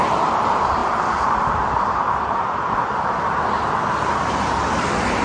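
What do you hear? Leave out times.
Road traffic heard from a bicycle on a highway: a steady rush of road noise.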